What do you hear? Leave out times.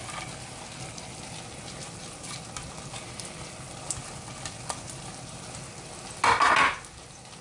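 Sweet vermicelli simmering with a low, steady sizzle in a steel pan while dried nuts and coconut slices drop onto it with faint ticks.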